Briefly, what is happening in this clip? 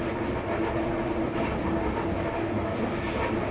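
Sotetsu 8000 series electric train with Hitachi GTO-VVVF control running, heard from inside the car: a steady rolling rumble with a steady hum.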